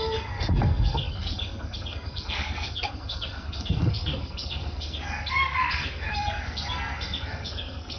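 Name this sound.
chirping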